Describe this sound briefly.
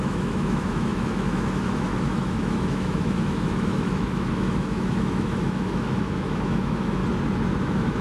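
Steady road traffic.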